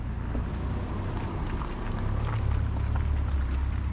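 Volkswagen Transporter van's engine running as the van pulls away, its low rumble growing louder about two and a half seconds in.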